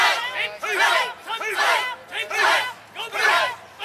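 Karate students shouting in unison as they drill basic techniques together, about five loud group shouts in a steady rhythm, a little under a second apart.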